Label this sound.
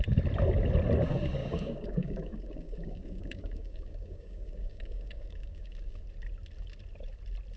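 scuba regulator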